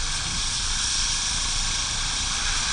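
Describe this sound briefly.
A motorcycle riding along a wet dirt road, heard from on the bike: wind rushing and buffeting over the microphone, a hiss over a low, uneven rumble from the engine and tyres.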